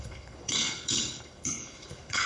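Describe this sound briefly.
Metal knife and fork clinking and scraping against a ceramic plate.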